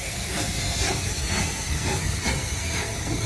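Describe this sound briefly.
Unrebuilt Bulleid Battle of Britain class pacific 34070 Manston starting away, with steam hissing from the open cylinder drain cocks and a quick run of regular exhaust beats. It grows steadily louder as the locomotive draws closer and passes, and ends in a deep rumble of wheels on rail.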